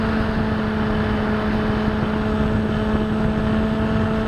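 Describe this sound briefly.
Electric motor and pusher propeller of a Bixler v1.1 foam RC plane in flight, recorded by the onboard camera: a steady hum whose pitch steps down and up a few times with throttle changes, over wind rush.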